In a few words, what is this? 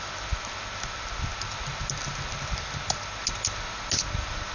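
computer keyboard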